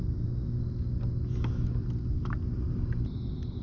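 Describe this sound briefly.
Steady low rumble of a motor vehicle.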